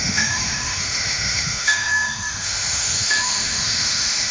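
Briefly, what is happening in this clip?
Baldwin 0-6-0 steam switcher No. 26 approaching.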